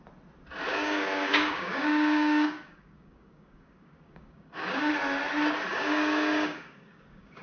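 Schlage Sense smart deadbolt's motor whirring twice, each run lasting about two seconds, as it drives the bolt on commands sent from the phone app.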